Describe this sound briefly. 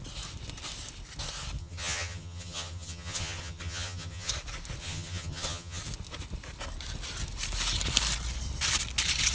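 Hands kneading and shaping bread dough on a floured plywood board: soft pats and knocks of the dough against the wood.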